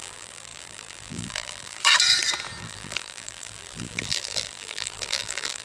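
Metal strainer ladle and aluminium cookware clanking as parboiled raw-banana slices are lifted from the pot and tipped onto a plate. A loud clang about two seconds in rings briefly, followed by lighter clinks and soft knocks.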